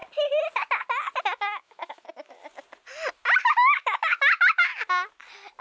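A young child's voice, giggling and babbling in short high-pitched bursts, louder in the second half.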